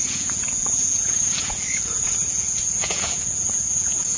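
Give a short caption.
Steady high-pitched drone of night insects in the forest.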